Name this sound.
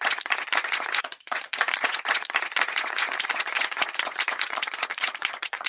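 applause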